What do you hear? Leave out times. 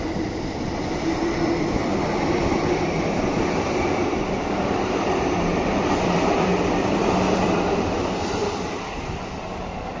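E235 series 1000 electric train pulling out of the station: a motor whine that slowly climbs in pitch over the rumble of the passing cars, with wheels clicking over rail joints.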